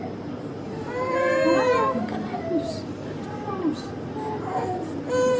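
A toddler crying in a string of short cries, loudest in a longer cry about half a second in and again in a short cry near the end, while a dressing is wrapped onto the injured finger.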